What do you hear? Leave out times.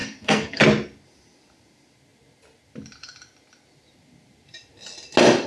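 Wire whisks of a stand mixer handled at the glass mixing bowl.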